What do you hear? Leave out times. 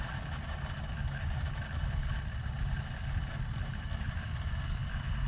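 Vario MD600N model helicopter's small gas turbine whining.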